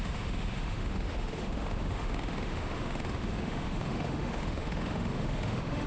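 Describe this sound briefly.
CH-53E Super Stallion heavy-lift helicopter running loud and steady at close range.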